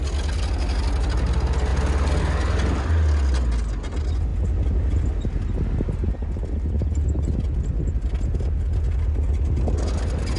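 An off-road vehicle's engine running while driving over rough ground, heard from on board: a deep, steady rumble with rattling and clattering from the body. The rattling eases off about halfway through and picks up again near the end.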